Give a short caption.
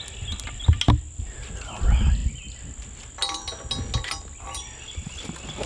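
Irregular clicks, knocks and a few heavier thumps as a compound bow is unhooked from the metal frame of a tree stand and handled. A steady high insect drone runs underneath.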